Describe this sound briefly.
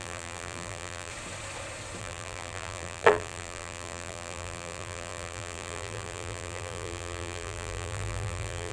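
Masala sizzling in oil in a metal wok (kadai), with a spatula scraping and tapping against the pan.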